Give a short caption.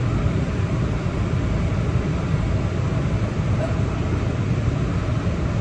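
Steady low rumble of car noise heard inside the cabin, even throughout with no distinct events.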